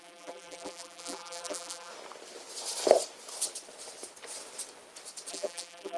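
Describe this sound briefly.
A young puppy scrabbling and pattering about on a rug and wooden floor while it plays with a small toy. The sound is scattered light clicks and scuffs.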